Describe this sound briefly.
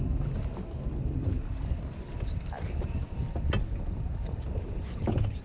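Wind buffeting the microphone and water slapping and rushing along the hull of a small fiberglass boat being towed through chop.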